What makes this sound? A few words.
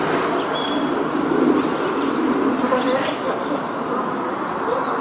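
bird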